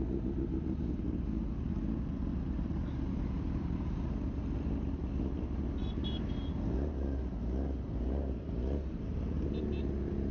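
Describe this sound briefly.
Suzuki GSX-R inline-four sportbike engine heard from the rider's seat under wind rush. The engine note sinks as the bike slows.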